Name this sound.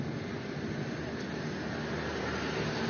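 road traffic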